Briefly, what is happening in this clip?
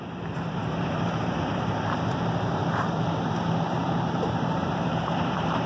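Parked semi truck's diesel engine idling steadily with a constant hum, mixed with wind rush on the microphone.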